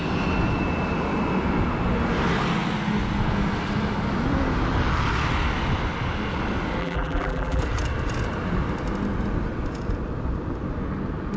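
Steady rumble of road traffic and wind while riding along a busy road, with motorbikes and cars running alongside.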